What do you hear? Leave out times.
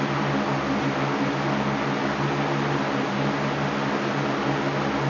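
Electric fan running steadily: an even rush of moving air with a low, unchanging hum beneath it.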